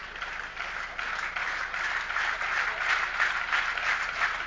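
Spectators clapping and applauding, growing louder about a second in and easing a little near the end.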